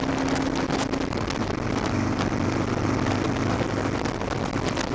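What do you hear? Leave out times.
Motorcycle engine running steadily at highway speed, around 58 mph, under heavy wind noise on the microphone.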